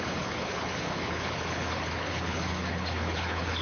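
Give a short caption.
PCC streetcar No. 7407 approaching slowly along the track, a steady electrical hum over a low rumble.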